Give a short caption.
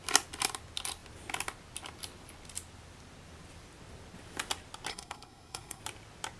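Clusters of small, sharp clicks with quiet pauses between, from a small screwdriver working the screws that hold a laptop's steel hard-drive case to the chassis.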